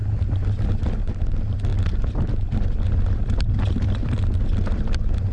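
Mountain bike descending rough trail: wind buffeting the camera microphone in a steady low rumble, with tyre noise and sharp clicks and rattles from the bike over the ground, two of them louder about halfway through and near the end.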